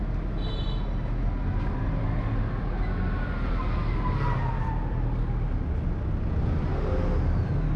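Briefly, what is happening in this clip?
City street traffic: car and van engines running and passing close by with a steady low rumble.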